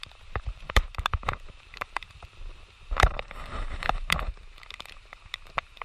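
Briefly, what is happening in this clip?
A clear plastic rain poncho crinkling and rubbing against the camera's microphone in the rain, in a dense run of irregular sharp crackles and thumps.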